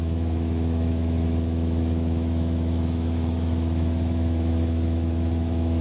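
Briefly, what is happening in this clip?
Cessna 172S's four-cylinder Lycoming IO-360 engine and propeller heard from inside the cabin during the climb after takeoff: a loud, steady drone.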